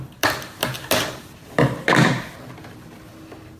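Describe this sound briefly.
Scissors cutting into the plastic and cardboard packaging of a toy box.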